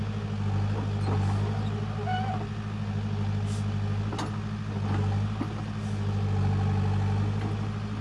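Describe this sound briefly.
Case backhoe loader's diesel engine running steadily while the backhoe digs, its drone rising and falling slightly with the load. A few short clicks or clanks break through now and then.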